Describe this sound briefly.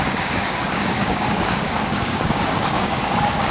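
Steady wash of ocean surf with wind buffeting the microphone, over a faint constant low hum.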